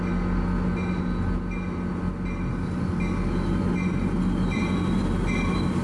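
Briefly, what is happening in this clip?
A slow passenger train pulls past a platform, its locomotive engine running with a steady low hum.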